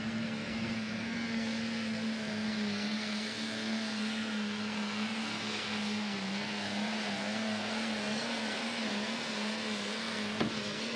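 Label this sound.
tractor engine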